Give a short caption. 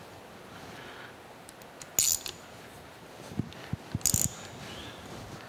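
Chuck key tightening a three-jaw chuck on a milling-machine dividing head: a few sharp metal clicks and clinks.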